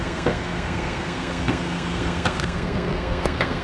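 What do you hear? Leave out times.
Light knocks and taps of a car's front fender being pressed and fitted into place by hand.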